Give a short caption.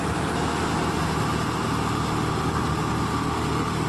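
A John Deere tractor's diesel engine running steadily under load as the tractor drives through a flooded, muddy paddy field.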